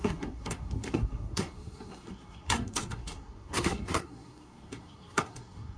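Irregular clicks and knocks of tools and metal fittings as a gas pipe connection is worked loose from a pool heater's gas valve in a cramped compartment.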